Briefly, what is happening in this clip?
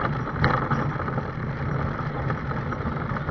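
Scooter riding along a tarmac road: a steady motor hum under the rolling noise of its wheels, with a few short knocks over bumps in the surface.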